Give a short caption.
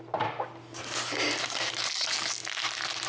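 A cardboard trading-card box being opened and handled, with scattered sharp clicks and scrapes.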